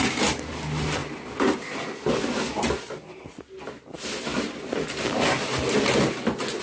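Scissors cutting the tape on a cardboard parcel, then the cardboard box being opened and handled: irregular crackling, rustling and knocks, with a quieter stretch a little past the middle.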